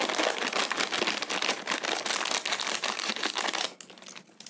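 Scissors cutting across the top of a plastic snack bag: a fast, dense run of crisp snips and crinkling plastic, close to the microphone. It stops about four seconds in, leaving a brief rustle near the end.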